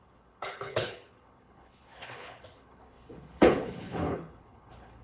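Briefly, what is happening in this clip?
Dishes and cookware clattering as they are handled and set down on a wooden table: scattered knocks and clinks.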